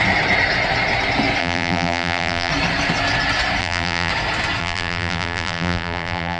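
Model Amtrak passenger train running on the layout track, a steady rolling rumble of its wheels on the rails that fades gradually as the train moves away.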